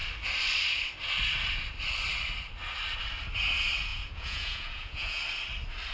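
Narrow-gauge saddle-tank steam locomotive working slowly, its exhaust chuffing evenly about once every three-quarters of a second, over a low rumble.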